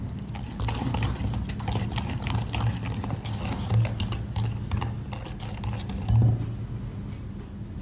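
Whisk clicking rapidly against a glass bowl while beating eggs and sugar, with a single louder thump about six seconds in.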